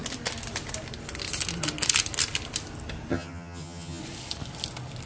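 Plastic seasoning packet crinkling and being torn open, a dense run of sharp crackles that is loudest about two seconds in.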